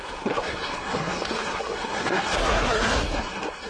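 Water sloshing as a hippopotamus surfaces, with one loud rushing noise lasting under a second about two and a half seconds in.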